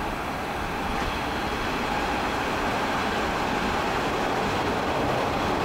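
A Hanshin 5500 series electric train approaching from a distance: a steady low rumble of running noise that slowly grows louder, with a single faint click about a second in.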